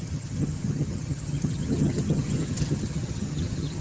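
Wind buffeting the microphone: an uneven, gusty low rumble that swells and fades.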